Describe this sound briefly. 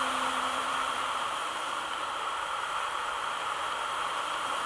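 Steady rushing airflow and whirring of a radio-controlled model aircraft in flight, picked up by its onboard camera.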